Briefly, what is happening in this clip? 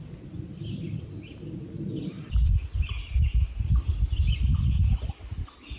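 Songbirds chirping and calling at intervals.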